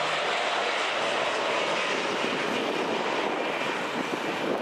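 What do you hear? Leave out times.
Boeing 747-400 jet engines on final approach, gear down, passing low overhead. A loud, steady jet noise with a high whine that slowly drops in pitch as the airliner goes by.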